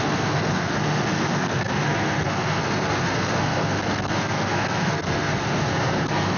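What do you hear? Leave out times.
Loud, steady static hiss with a faint low hum band, unbroken and unchanging, in place of the lecture audio: no speech comes through although the preacher is still talking.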